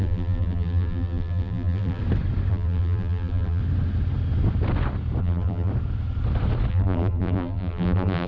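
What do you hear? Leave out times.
Wind buffeting the microphone over the steady low running of a Honda Transalp XL600V's V-twin engine on the move, with scattered short knocks as the motorcycle rides over the rough track.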